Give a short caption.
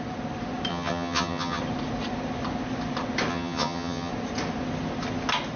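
Hand ratchet wrench clicking in short, irregular runs of metallic clicks while working an oxygen sensor loose from a truck's exhaust pipe, over a steady hum.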